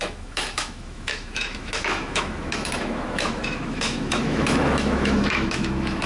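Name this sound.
catapult model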